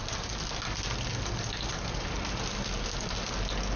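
Egg-battered pieces of dried fish frying in oil in a pan: a faint, steady sizzle with small crackles.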